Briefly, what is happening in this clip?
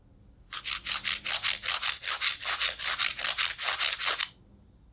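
Crispy fried potato sticks in a corn-flour coating being handled and broken by hand.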